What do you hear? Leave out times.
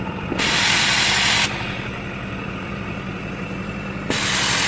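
Homemade epoxy-granite CNC mini mill milling mild steel with an end mill.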